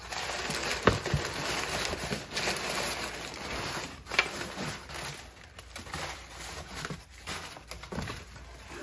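Crumpled kraft packing paper rustling and crinkling as hands dig through it in a cardboard box, busiest in the first half, with a couple of sharper crackles about a second in and again about four and a half seconds in.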